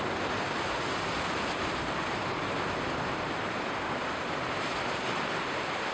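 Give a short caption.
Mediterranean Sea surf washing onto a sandy beach.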